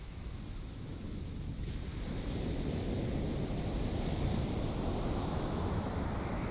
太麻里海岸, Taitung County - Sound of the waves
Sound of the waves, On the beach